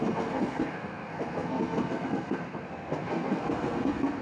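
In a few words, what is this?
train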